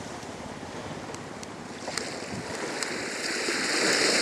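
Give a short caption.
Wind and sea.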